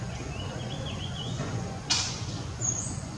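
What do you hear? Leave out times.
Outdoor ambience: small birds chirping in short, scattered calls over a steady low rumble.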